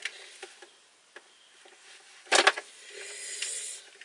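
Knocks and clicks from a plastic portable fan heater being handled and moved about, with one loud knock a little past halfway, a second of hiss just after it, and another sharp knock near the end.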